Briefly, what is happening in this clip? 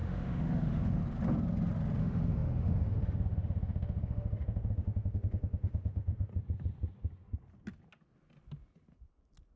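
Small utility vehicle's engine running steadily while driving on a dirt track.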